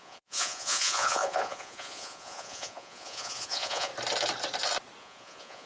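Carving knife scraping and shaving fine wood from a small carved wooden ring: a quick run of short, scratchy cuts. It starts abruptly about half a second in, is loudest soon after, and stops suddenly about four and a half seconds in.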